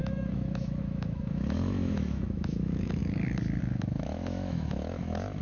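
Quad bike engine running under a rider, its revs rising and falling twice, with scattered clatter and knocks from the ride.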